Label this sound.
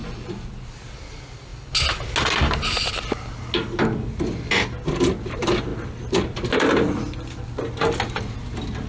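tools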